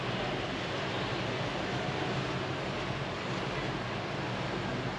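Steady city street noise: a constant wash of traffic with a low engine hum from motorbikes passing on the street.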